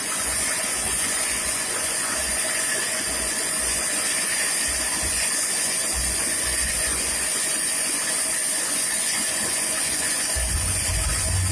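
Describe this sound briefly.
Belt-driven bandsaw and its electric motor running with a steady hiss and no clear rhythm.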